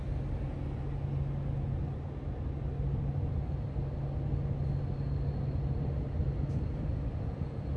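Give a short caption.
Steady city road traffic, with cars, taxis and buses driving along a multi-lane street under a constant low engine hum.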